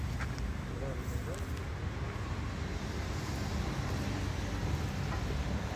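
Hands raking and rubbing a dry heap of soil, husk and wood ash together, giving a soft rustling scrape over a steady low rumble.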